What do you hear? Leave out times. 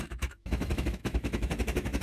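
Hand saw cutting through a wooden strip held in a small clamp.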